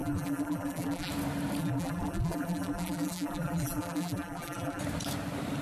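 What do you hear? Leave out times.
Hands breaking apart crisp fried corn cutlets and handling them on a steel plate.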